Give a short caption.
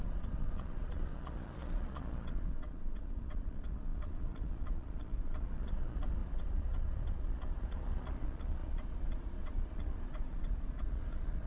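Renault T High 520 truck's six-cylinder diesel engine running steadily.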